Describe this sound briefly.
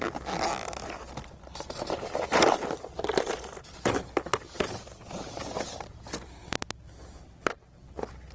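Camouflage soft tackle bag being unzipped and clear plastic lure boxes handled: zipping, rustling and scraping of fabric and plastic, with a few sharp clicks, over a steady low rumble.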